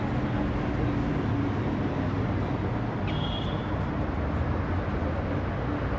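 Steady low hum of a running vehicle engine over street traffic noise, with a short high chirp about three seconds in.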